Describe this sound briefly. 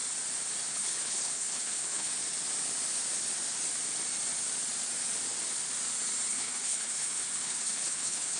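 Wood-Mizer portable bandsaw mill sawing a Western redcedar log: its Kohler engine runs steadily under load while the band blade cuts, with a high steady whine over the engine.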